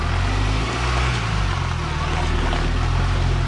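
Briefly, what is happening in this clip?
Mahindra Thar's engine running at low speed as it crawls over a rutted dirt trail.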